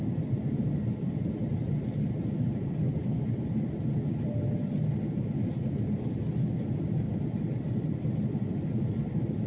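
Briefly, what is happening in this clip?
Steady low rumble of an airliner's cabin in flight: engine and airflow noise heard from inside the fuselage, unchanging in level.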